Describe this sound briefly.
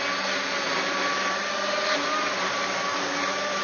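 Battery-powered Stihl chainsaw ripping lengthwise along a log, a steady whine that wavers slightly under load.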